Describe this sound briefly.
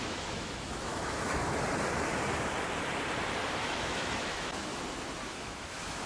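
Mediterranean sea surf breaking and washing up a sandy beach.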